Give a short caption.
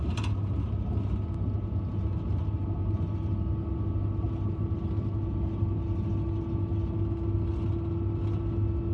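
Cab noise of a French high-speed electric train running at speed: a steady heavy rumble with an electric whine whose pitch creeps slowly upward as it gathers speed.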